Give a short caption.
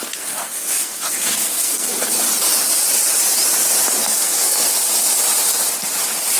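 Disposable plastic gloves rustling and crinkling as hands squeeze and work a goat's lanced abscess, with scattered faint ticks.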